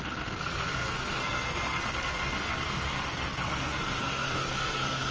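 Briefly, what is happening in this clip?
Motorcycle cruising at a steady speed: its engine running evenly at constant revs, under a loud, constant rush of wind on the microphone.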